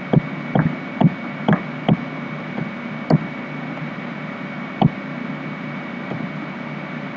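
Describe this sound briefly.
Computer mouse clicking.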